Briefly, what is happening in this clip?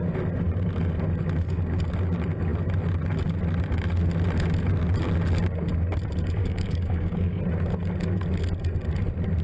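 Loud, steady low rumble of wind and trail vibration picked up by a GoPro camera riding on a mountain bike over dirt forest tracks.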